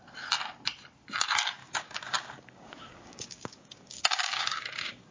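Plastic six-sided dice clicking as they are gathered up from a wooden dice tray, then rolled into the tray with a clattering rattle near the end.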